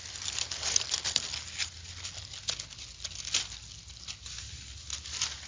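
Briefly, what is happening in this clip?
Dry fallen leaves crackling and rustling in small irregular crunches, as they are trodden on and pushed aside.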